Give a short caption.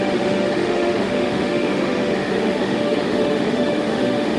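Laser cutter running while it cuts half-inch birch: a steady mechanical whir and hum with a few held tones in it.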